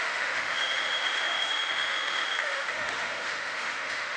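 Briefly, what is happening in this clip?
Audience applauding and cheering right after an award winner is announced.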